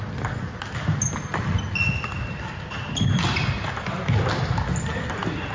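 Table tennis play: irregular sharp clicks of balls striking bats and tables, mixed with short high squeaks and a louder dull thump a little past halfway.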